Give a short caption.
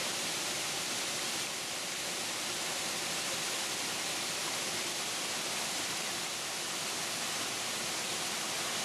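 Mountain stream rushing and splashing over boulders and small cascades, a steady rush of water.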